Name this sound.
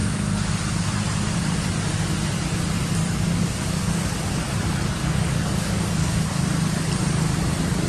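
engine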